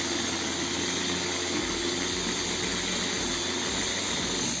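Electric food chopper's motor running steadily, its blades grinding fresh red chilies into a paste in the glass bowl; it cuts off right at the end.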